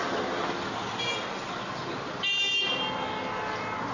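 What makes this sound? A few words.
car horn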